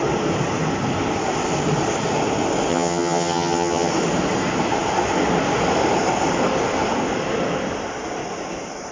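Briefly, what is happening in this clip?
Keisei 3700 series electric commuter train running past close by, a steady loud rush of wheels on rail and running gear.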